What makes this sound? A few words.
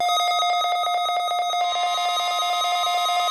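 emergency alarm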